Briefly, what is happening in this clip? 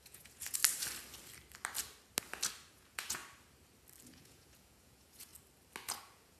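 Clear slime full of sequins being pressed, squeezed and stretched by hand, making irregular sticky crackles and clicks that come in bunches.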